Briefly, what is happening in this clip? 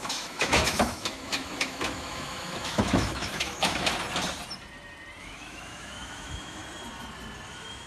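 Amrep automated side-loader arm on a natural-gas Autocar ACX garbage truck dumping a recycling cart: a run of loud bangs and clatter as the cart is shaken over the hopper and set back down.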